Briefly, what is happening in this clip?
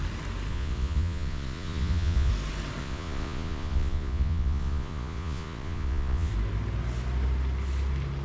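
Road traffic close by: a large vehicle's engine running low and steady, with the hiss of tyres swelling as vehicles pass.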